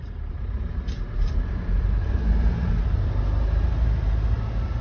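Low, steady rumble of a car on the move.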